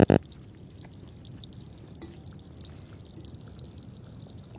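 A loud pitched sound cuts off in the first half-second. After it comes faint outdoor ambience: a soft, rapid chirping of small animals high in pitch, with a few light clicks.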